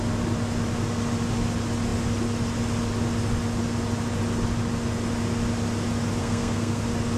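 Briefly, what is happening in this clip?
Case IH 2388 Axial-Flow combine running steadily while harvesting corn: a constant machine drone with a steady hum.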